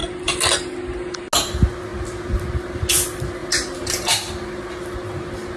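A child drinking, first through a juice-box straw and then from a cup: short sips and swallows with a few sharp handling knocks, the loudest about a second in, over a steady background hum.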